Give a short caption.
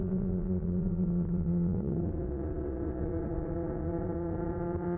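Yamaha MT-09's inline three-cylinder engine, breathing through a Yoshimura R55 slip-on exhaust, running under way at steady cruising revs with gentle rises and falls in pitch.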